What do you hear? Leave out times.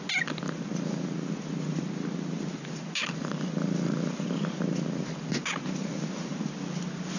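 Ginger-and-white kitten purring steadily while being patted on the lower back.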